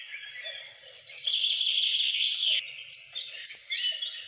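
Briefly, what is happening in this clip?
Birds chirping and singing: quick, varied high chirps and trills in phrases with brief pauses between them.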